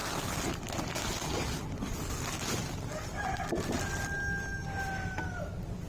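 Plastic bag rustling as food scraps are handled, then a rooster crowing: one long call held for about two and a half seconds that drops in pitch at the end. A single sharp knock about three and a half seconds in is the loudest sound.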